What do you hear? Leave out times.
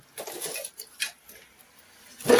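Clicks and a sharp metal clank as a longer bar is fitted onto a Simca Aronde cylinder-head bolt.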